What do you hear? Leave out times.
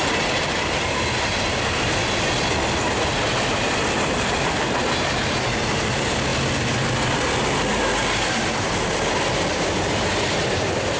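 Freight train cars (boxcars, tank cars and a covered hopper) rolling past, a steady loud noise of steel wheels running on the rails.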